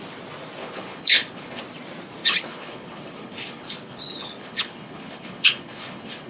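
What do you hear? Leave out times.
Large-billed seed finch (twatwa) calling: about five short, sharp chip calls at irregular intervals.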